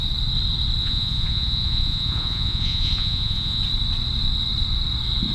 Coram, NY, USA - Acorns falling during a "mast year"
Recorded with MM Audio BSM-9 omnidirectional lavs, this captures the sounds of acorns falling from Large Oak trees during a record year for volume. They can be heard thudding the ground and bouncing off of various surfaces in this suburban neighborhood on a quiet, still night.
20 October 2016